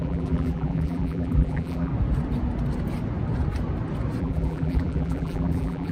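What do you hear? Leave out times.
Footsteps crunching and scuffing on packed snow and slush at a walking pace, over a low steady city rumble.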